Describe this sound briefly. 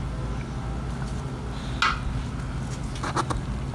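Scattered light clicks and taps of a knife and fingers against plates as a jackfruit is cut and pulled apart.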